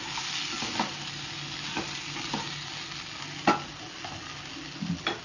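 Raw mango pieces cooking with jaggery in oil in a pan, with a steady sizzle. A few sharp clicks sound against the pan, as the mixture is stirred.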